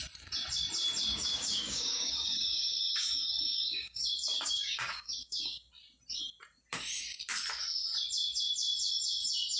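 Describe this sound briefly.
A songbird singing phrases of fast, high trilled chirps with short breaks between them, the last phrase sliding down in pitch. A spoon knocks against a bowl a few times.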